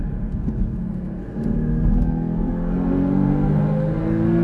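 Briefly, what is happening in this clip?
Porsche sports car's engine heard from inside the cabin at racing speed, revving up through the gears.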